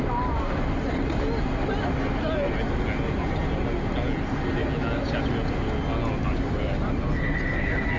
Taipei, Taiwan - waiting for the train
Zhongzheng District, Taipei City, Taiwan